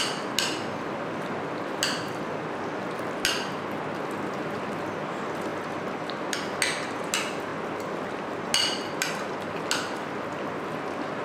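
Raw chicken pieces being mixed with marinade in a glass bowl: about a dozen scattered clinks against the glass, each ringing briefly, over a steady hiss.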